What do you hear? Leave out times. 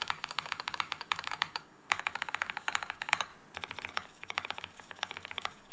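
Typing on a GMK67 custom mechanical keyboard built with polyfill, a tape mod and lubed stabilizers.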